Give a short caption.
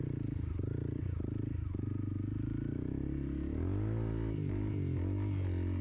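Off-road motorcycle engine running under load on a dirt track.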